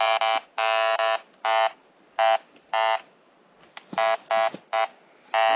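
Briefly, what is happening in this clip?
Metal detector sounding about ten short beeps at one pitch, in irregular groups, as its search coil passes over buried metal.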